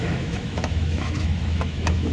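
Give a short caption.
A dried mango fruit-leather sheet being peeled by hand off a greased steel plate.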